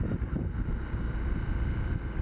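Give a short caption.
125cc pit bike engine running steadily on the move, its faint whine wavering a little in pitch, under heavy wind buffeting on the microphone.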